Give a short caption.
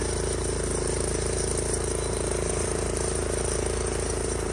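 Cub Cadet 760 ES 33-inch walk-behind mower's engine running steadily under load while cutting grass.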